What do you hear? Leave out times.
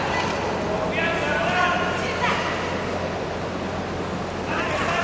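Spectators' and coaches' shouting voices over a steady crowd murmur in a large hall, in several bursts.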